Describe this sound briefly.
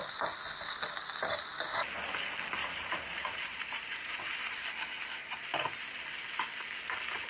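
Fried rice sizzling over high heat in a non-stick pan while a spatula stirs and turns it, scraping and knocking against the pan in irregular clicks over a steady frying hiss. The rice is being fried dry until it starts to smoke.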